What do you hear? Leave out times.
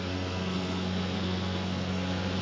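Light aircraft's engine and propeller, heard from inside the cabin during the climb after takeoff: a steady, unchanging drone with a deep hum under a wide rush of air.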